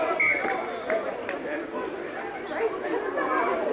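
Chatter of several spectators talking at once, their voices overlapping, with one short high-pitched call or shout about half a second in.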